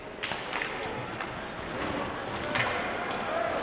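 Ice hockey rink ambience during a face-off: skates scraping on the ice, with a few sharp clacks of sticks on the puck, the first about half a second in.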